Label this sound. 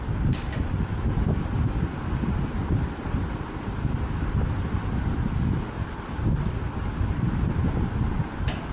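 fan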